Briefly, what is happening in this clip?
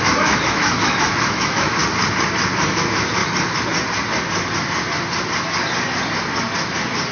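Backhoe loader's diesel engine running steadily as the machine moves through flood water, with people's voices around it.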